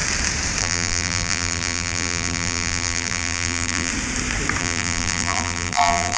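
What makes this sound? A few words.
frying food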